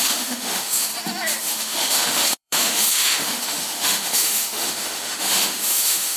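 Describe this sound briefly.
Plastic sack of softwood shavings crinkling and rustling as a pig roots its snout into it.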